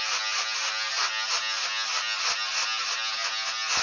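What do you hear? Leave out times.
Remington electric shaver running with a steady buzz while it is pushed through a long, thick beard.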